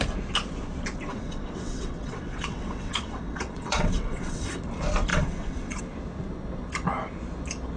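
Metal chopsticks tapping and clicking against a grill pan and dishes: scattered light clicks at uneven intervals, with one sharper click about four seconds in.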